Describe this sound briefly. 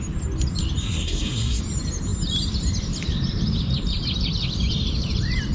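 Mixed birdsong: several birds singing and calling at once, with a steady run of short chirps, whistles and quick trills, over a steady low rumble.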